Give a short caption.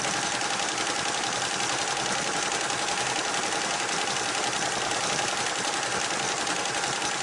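Richpeace roll-to-roll embroidery machine stitching at speed: a rapid, even needle clatter with a steady whine underneath.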